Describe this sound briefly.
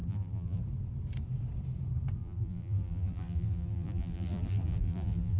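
BMW E46's M54 straight-six engine heard from inside the cabin, held at high revs under load.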